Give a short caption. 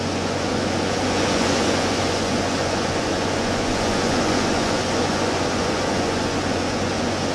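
Steady rushing noise with a low, even hum underneath.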